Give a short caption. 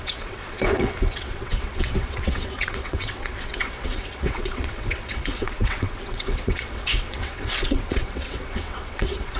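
Close-up eating sounds of two people eating rice and vegetable curries with their hands: chewing, and fingers mixing rice on steel plates, with many small clicks.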